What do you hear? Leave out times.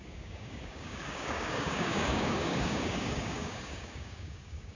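Street traffic passing by, heard as two rising and falling swells of road noise.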